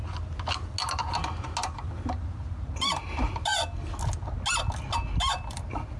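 Half-inch socket ratchet working the water pump pulley bolts: a few sharp clicks, then several short, high squeaks of metal as the bolts are turned.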